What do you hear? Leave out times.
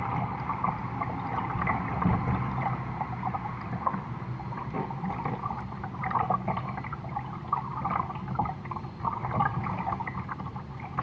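Water gurgling and lapping against the plastic hull of a moving kayak.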